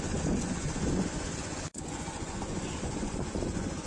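Wind rumbling on a phone microphone, mixed with road noise. The sound cuts out for an instant about halfway through, then carries on.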